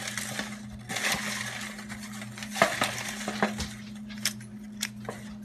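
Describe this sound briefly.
Folded paper slips rustling and crinkling as hands stir through them in a clear plastic tub, with scattered light clicks.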